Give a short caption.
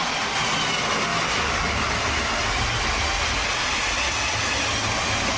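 Lego 7897 passenger train running on plastic 9V track: a steady whirring hiss of its Power Functions motor and wheels.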